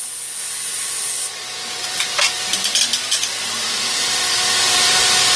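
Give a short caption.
Steady hiss of workshop background noise with scattered light knocks and clicks from handling a motorcycle engine on steel jack stands.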